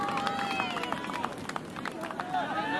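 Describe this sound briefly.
Voices shouting across a soccer field.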